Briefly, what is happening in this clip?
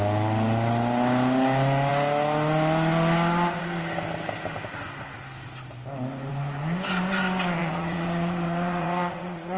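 Slalom competition car's engine revving hard through the gears, its pitch climbing and dropping again and again as it accelerates and lifts.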